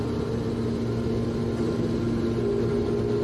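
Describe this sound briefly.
Hydraulic power unit of a metal baler running: electric motor and piston pump giving a steady hum.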